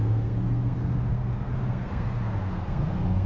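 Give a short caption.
Car engine idling with a steady low hum while stopped at an intersection, over a low rumble of road and wind noise.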